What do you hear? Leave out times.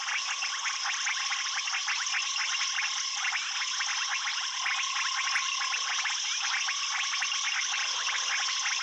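Steady night chorus of frogs and insects: a dense mass of fast clicking calls over a continuous high trill, with a lower note repeating throughout.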